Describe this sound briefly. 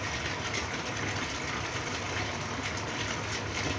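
Water running steadily from a tap into a bathtub.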